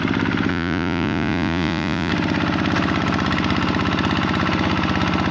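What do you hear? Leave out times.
Kubota RV125-2 single-cylinder diesel engine of a two-wheel hand tractor running steadily under load as it pulls its tiller through paddy-field mud.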